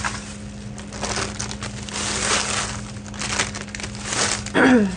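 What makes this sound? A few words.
plastic bag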